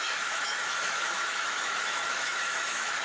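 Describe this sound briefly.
Traub automatic lathe running, turning small metal parts under streams of coolant.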